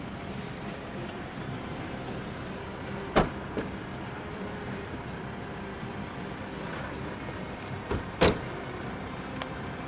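Car doors shutting with two sharp thuds, the louder one near the end, over the steady hum of a car engine running.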